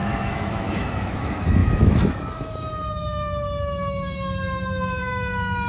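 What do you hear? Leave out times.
Fire truck sirens.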